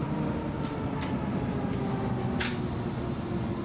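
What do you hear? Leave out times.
Interior sound of an M29 tram running: a steady hum of the traction motors and wheels on the rails.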